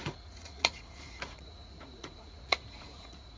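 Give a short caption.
Irregular sharp clicks and clinks of utensils and food containers being handled during meal preparation, over a steady chirping of crickets.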